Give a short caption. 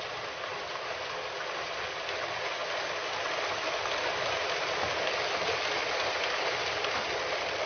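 Long Lego City passenger train (set 60197) running on plastic Lego track: a steady rattling of many small plastic wheels rolling over the track joints, growing louder as the train comes close.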